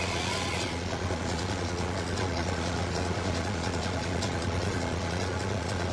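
Chainsaw running, cutting into the ash stem, then easing off the cut about half a second in and running on more softly before the fuller cutting sound returns near the end.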